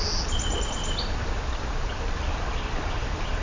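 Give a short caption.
Creek-side outdoor ambience: a steady low rumble with an even hiss.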